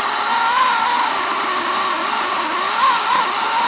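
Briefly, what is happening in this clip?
WEN 16-inch cordless electric chainsaw cutting through a cedar log, its motor whine wavering in pitch as the load on the chain changes.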